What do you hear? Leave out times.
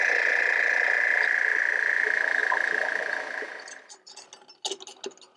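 Drill press boring a hole through a flat steel plate.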